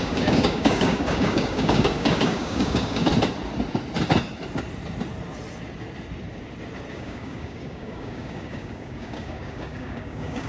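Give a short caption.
R179 subway train pulling out and running past, its wheels clattering over the rail joints.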